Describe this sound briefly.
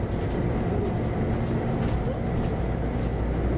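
Interior sound of a Scania K94UB bus under way: the 9-litre six-cylinder Scania DC9 diesel and ZF automatic drivetrain running with a steady low rumble.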